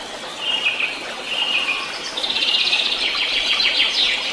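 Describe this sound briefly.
Birds chirping and singing.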